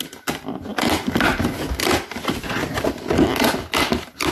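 Fingernails picking, scratching and prying at a perforated cardboard advent calendar door. Irregular sharp clicks and scrapes of stiff card, about ten in all, as the door is worked loose.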